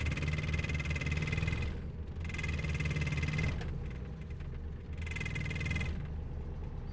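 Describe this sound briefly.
Maruti 800's three-cylinder engine idling at low rpm inside the cabin, its vibration making the plastic dashboard panels buzz and rattle against the metal.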